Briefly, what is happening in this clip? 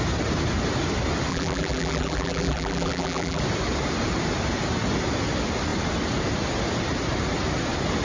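Steady rushing and splashing of water pouring down a man-made waterfall into a shallow urban stream, an even hiss without breaks.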